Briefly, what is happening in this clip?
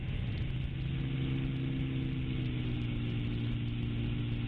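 Weight-shift control trike's engine and pusher propeller running steadily in flight, under a constant rush of wind.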